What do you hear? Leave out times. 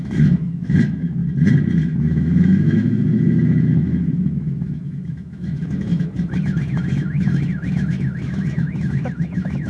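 A Chevy V8 swapped into an old Datsun Z, heard at its dual exhaust.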